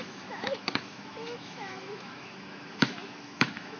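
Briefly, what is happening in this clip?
A basketball bouncing on a concrete driveway, dribbled unevenly by a child.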